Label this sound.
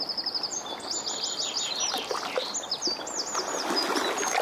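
river water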